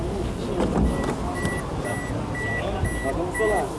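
A sharp click about a second in, then a 2005 Toyota Corolla's warning chime beeping evenly, about twice a second, the usual reminder that a door is open with the key in.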